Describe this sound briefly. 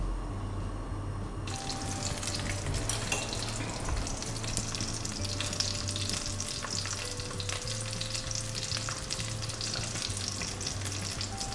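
Small wurstel (frankfurters) frying in hot oil in a wok.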